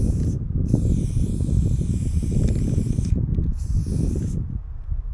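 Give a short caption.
Aerosol spray paint can hissing in a dozen or so bursts of varying length, stopping and starting sharply between them, as a graffiti piece is painted. A low rumble runs beneath.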